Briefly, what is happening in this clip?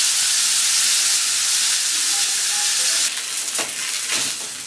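Masala-coated karimeen (pearl spot fish) sizzling in hot oil on a tawa. The sizzle is loud and steady.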